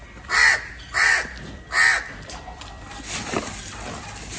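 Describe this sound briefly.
Crows cawing: short caws in groups of two to four.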